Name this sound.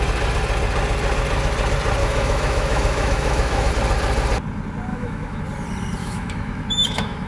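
diesel engine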